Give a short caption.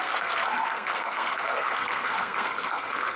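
Audience applauding.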